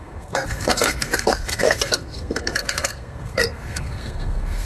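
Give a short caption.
Hand repotting with a metal trowel: potting soil scooped from a steel bowl and poured into a terracotta pot, with many sharp clinks and scrapes as the trowel knocks against the pot and bowl and grit patters down.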